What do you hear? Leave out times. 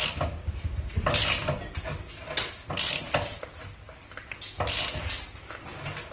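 Metal car parts being handled and shifted by hand, giving about half a dozen irregular clanks and scrapes over a low steady hum.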